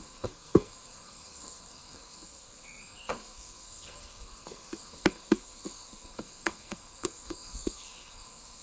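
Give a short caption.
A steady, high-pitched drone of insects.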